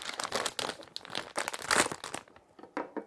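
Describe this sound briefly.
Packaging of a new HDMI cable being opened by hand: crinkling and tearing, in stretches.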